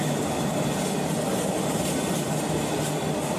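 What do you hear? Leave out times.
Container freight train passing: a steady engine drone over the noise of rolling wagons.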